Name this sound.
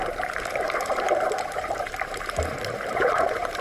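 water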